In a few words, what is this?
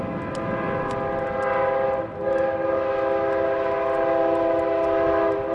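train horn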